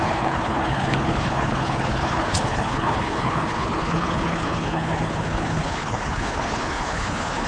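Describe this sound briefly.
Steady road traffic noise.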